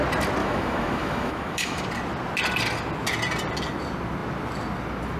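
Steady street traffic noise, with a few short sharp clicks and clinks about one and a half to three and a half seconds in.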